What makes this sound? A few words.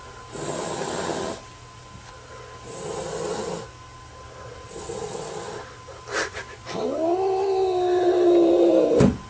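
cat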